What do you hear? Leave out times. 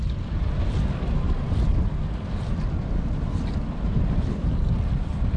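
Steady low rumble of wind on the microphone over a small boat's motor running, with a few faint clicks.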